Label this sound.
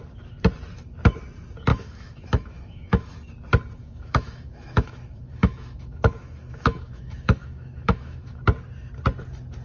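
basketball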